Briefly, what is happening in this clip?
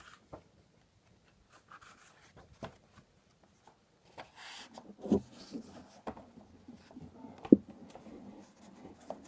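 Paperback book pages being leafed through and handled with gloved hands: paper rustling and rubbing, with a few short soft knocks.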